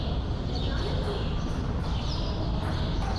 Liegnitzer Str., Kreuzberg, Berlin - backyard ambience
sunday early evening ambience in a backyard, Berlin, Liegnitzer Str.
(tech: Sony PCM D50)